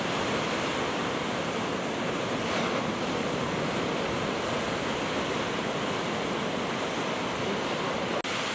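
Ocean surf breaking and washing over volcanic lava rocks: a steady, even rush of water.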